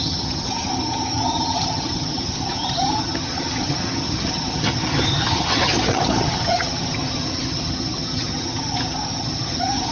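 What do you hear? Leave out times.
Outdoor insect drone, a steady high hum.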